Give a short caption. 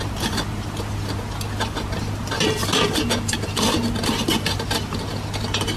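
Scattered light metallic clicks and scrapes as a gas canister is screwed onto a camping stove's fitting.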